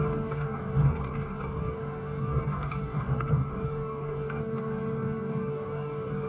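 Excavator's diesel engine running steadily under digging load, heard from inside the cab, with a steady whine held throughout. A few short knocks come as the bucket works the rocky soil.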